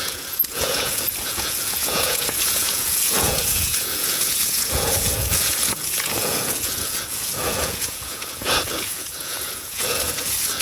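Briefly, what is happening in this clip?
Mountain bike riding down a wet, muddy trail: tyres rolling and slipping through mud, with irregular knocks and rattles from the bike over rough ground.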